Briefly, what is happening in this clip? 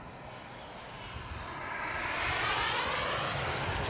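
Small gas turbine engine of an RC Lockheed T-33 model jet whining as it makes two fast passes.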